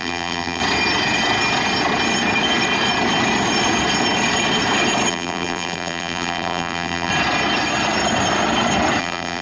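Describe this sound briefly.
Truck-mounted borewell drilling rig running loudly and steadily while it drills: the down-the-hole air hammer pounds and compressed air blows a slurry of water and rock cuttings up out of the bore.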